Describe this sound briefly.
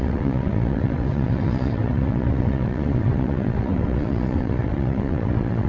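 Steady low background hum of room noise.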